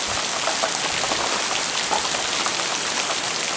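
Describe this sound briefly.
Heavy rain falling steadily on surfaces, an even, unbroken hiss of countless drops.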